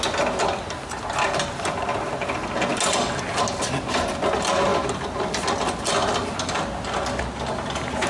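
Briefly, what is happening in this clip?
Hand-crank winch on a SpitzLift truck-bed crane being cranked to lower its lifting strap, its gears and ratchet clicking unevenly throughout.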